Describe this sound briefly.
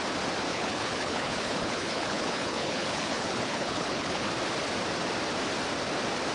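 River waterfall and rapids swollen to flood stage, pouring whitewater in a steady, unbroken rush of water noise.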